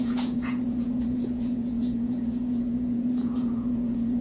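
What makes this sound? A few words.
hum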